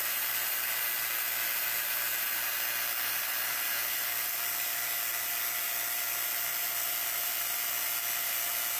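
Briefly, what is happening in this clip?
Vacuum pump running steadily, pulling a vacuum on a chamber to degas freshly mixed Alumilite resin.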